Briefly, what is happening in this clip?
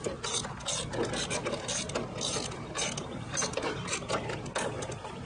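A socket ratchet clicking in quick, uneven runs as a 12 mm bolt is screwed into the rear shock's lower mount.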